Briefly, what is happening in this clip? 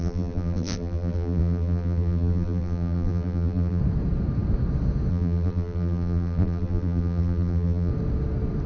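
Steady low rumble of wind buffeting the microphone, with a few sharp clicks from handling a fishing rod and reel.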